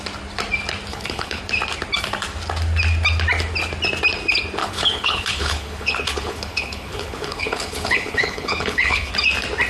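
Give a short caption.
A flock of young chickens cheeping continuously in short, high peeps, with rapid sharp ticks of beaks pecking feed from a plastic dish.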